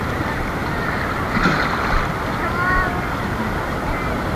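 Steady wind and surf noise at the beach, with a soft bump about one and a half seconds in and a few faint, distant high calls a little after the middle.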